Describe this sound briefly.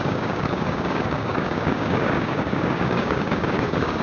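Motorcycle riding at speed, heard from a helmet or bike-mounted camera: loud wind rush over the microphone with a steady engine hum underneath.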